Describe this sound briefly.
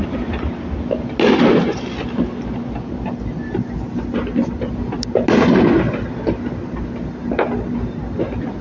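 Aerial fireworks bursting.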